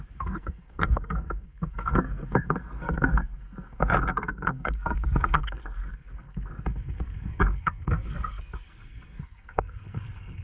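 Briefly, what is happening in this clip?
Scuba diver breathing through a regulator underwater.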